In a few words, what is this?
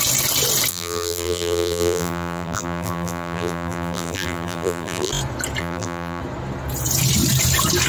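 water tap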